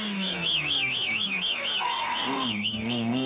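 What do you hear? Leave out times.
Rally cars, among them a Ford Fiesta and a Škoda Fabia, passing one after another, engines revving hard and dropping through gear changes. The sound jumps abruptly from one pass to the next several times.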